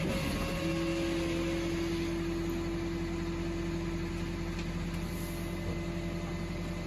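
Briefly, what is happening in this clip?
Rear-loader garbage truck running while its hydraulic bin lifter tips three wheelie bins into the hopper.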